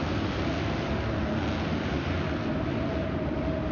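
A pack of motocross dirt bikes racing, their engines merging into a loud, steady drone inside a covered arena.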